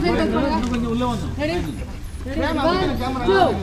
India, Karnataka, Hampi, Kollywood, filming, cinema